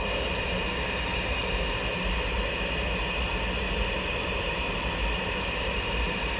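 Steady hiss of HF band noise from a FlexRadio software-defined receiver tuned to 3.995 MHz on 75-metre SSB, with no station on frequency. It is the receiver's noise floor, about −103 dBm, which the newly installed counterpoise ground has brought down.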